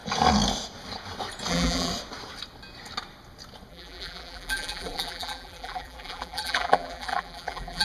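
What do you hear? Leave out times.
Pointer mix dog eating from a stainless steel bowl: many small clicks and clinks of food and teeth against the metal bowl.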